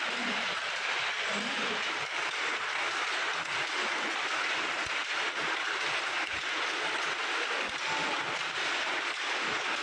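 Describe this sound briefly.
Many cotton handlooms being worked at once, a dense, unbroken rattle of wooden and metal loom parts knocking. Shuttles are thrown and beaters strike the cloth, so the knocks overlap into one continuous clatter.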